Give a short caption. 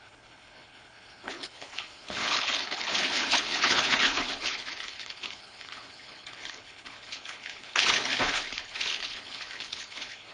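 Clear plastic bag of jigsaw puzzle pieces crinkling as it is handled, in three stretches.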